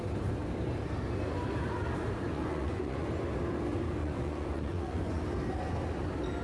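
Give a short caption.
Mall escalator running with a steady low rumble, heard while riding it, with faint voices in the background.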